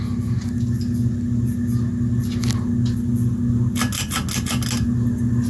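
1994 Encon 36-inch ceiling fan running, its motor humming steadily. About four seconds in, a rapid run of sharp clicks lasts about a second.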